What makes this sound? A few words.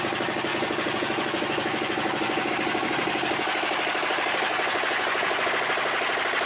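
boat engine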